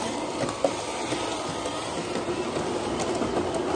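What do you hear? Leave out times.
Gauge 1 model train, a locomotive pulling a coach, running along the track: a steady motor hum with the wheels clicking over the rails.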